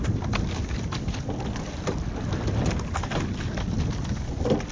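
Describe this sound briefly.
Wind rumbling on the microphone and water rushing along an eight-oared rowing shell under way, with scattered clicks and knocks from the oars and oarlocks.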